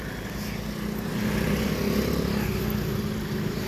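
Street traffic: a motor vehicle's engine running close by, a steady low drone whose pitch rises a little around the middle.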